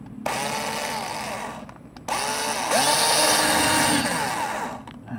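Electric drill with a small bit drilling a pilot hole for a screw through the front bumper's rubber skirt, in two bursts, the second longer and louder, the motor's pitch rising and falling as the trigger is worked.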